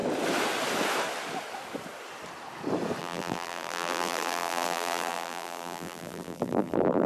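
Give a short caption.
Wind buffeting the microphone in gusts over the wash of gentle surf on a sandy shore.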